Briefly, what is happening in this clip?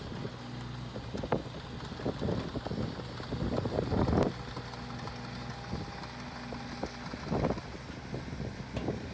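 Kubota KX015-4 mini excavator's three-cylinder diesel engine running at a steady pitch while the machine tracks and turns.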